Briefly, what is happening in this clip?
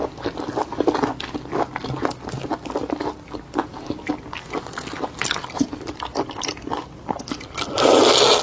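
Close-miked eating sounds: raw shrimp in chili sauce being handled, bitten and chewed, a steady run of small wet clicks and crackles.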